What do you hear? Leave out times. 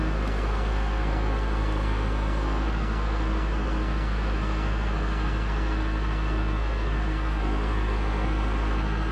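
Woodland Mills HM130Max portable band sawmill running steadily, its gas engine under load as the blade saws through a log.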